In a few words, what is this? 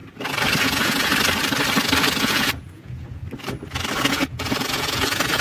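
sandpaper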